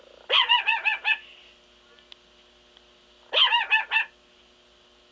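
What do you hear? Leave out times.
Chihuahua barking: about six bursts of high-pitched yapping, most of them several quick barks in a row, with short quiet pauses between them.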